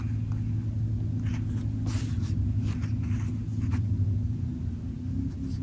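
Hand sewing: a needle and thread drawn through fabric, making a few soft scratchy rustles of thread and cloth, over a steady low hum.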